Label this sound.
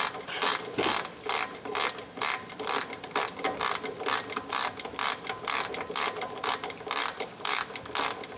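ratchet wrench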